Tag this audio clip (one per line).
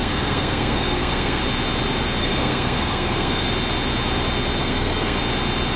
domestic-appliances
spin
spin-cycle
washing
washing-machine